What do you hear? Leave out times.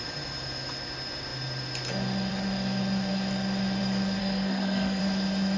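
Stepper motors of a Zen Toolworks CNC hot-wire foam cutter humming as they drive the X and Y axes.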